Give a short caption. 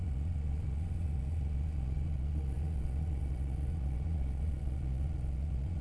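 Touring motorcycle's engine running steadily at low road speed, heard from the rider's seat.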